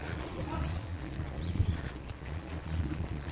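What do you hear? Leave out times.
Low, uneven rumble of wind buffeting a handheld phone's microphone outdoors.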